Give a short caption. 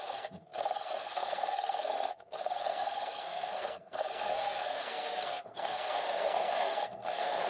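Wood vessel spinning on a lathe while it is sanded and cut with a turning tool.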